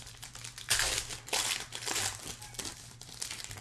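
Foil trading-card pack wrapper crinkling in several short bursts as it is handled and torn open.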